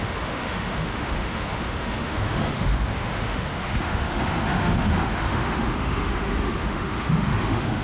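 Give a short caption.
Ocean waves breaking and washing onto a shore: a steady rush of surf with irregular low thuds as waves break.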